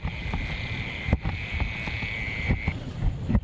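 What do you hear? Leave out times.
Knocks and rubbing from a handheld camera carried at walking pace.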